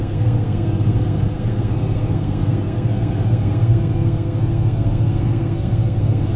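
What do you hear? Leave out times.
A large engine running steadily with a low rumble.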